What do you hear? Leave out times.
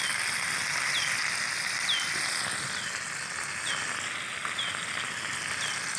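Forest ambience: a steady high hiss.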